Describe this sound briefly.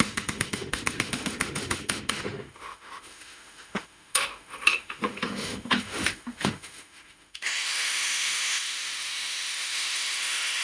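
Angle grinder cutting notches into a small steel piece held in a bench vise.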